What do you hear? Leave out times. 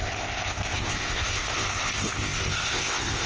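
Heavy rainforest rain falling steadily, a dense even hiss with a low rumble underneath. The downpour swells louder a little past the three-quarter mark.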